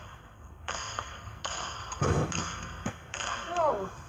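Basketball bouncing on an outdoor asphalt court, about five bounces, each with a sharp ringing ping, and a heavier thud a little past two seconds in. A short voice sound comes in near the end.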